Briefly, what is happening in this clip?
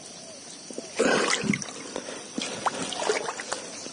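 Canal water splashing and trickling as a set fishing line is handled by hand at the water's edge.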